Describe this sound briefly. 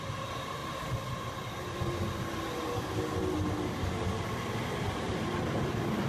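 Yamanote Line electric commuter train pulling into the platform.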